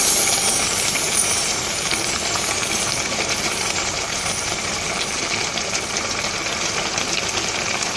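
Thick soy-based braising liquid simmering in a pan of pork, wood ear mushrooms and tofu skin: a steady bubbling hiss with faint scattered pops.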